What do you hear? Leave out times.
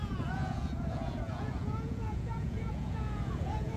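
Many motorcycle engines running together in a slow-moving rally, under the voices of a large crowd calling and talking over one another.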